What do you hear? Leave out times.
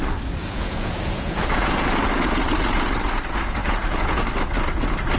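Wind rushing over the microphone of a camera carried on a moving bicycle, a dense steady rumble with street and vehicle noise beneath.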